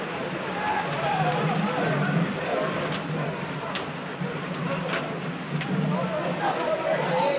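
Footballers' shouts and calls on an open pitch, with a few sharp knocks of the ball being kicked about three, four, five and six seconds in.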